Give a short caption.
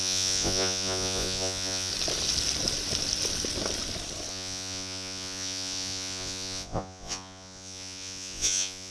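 Pork belly and diced carrots sizzling in hot oil in a kazan, stirred with a metal slotted spoon.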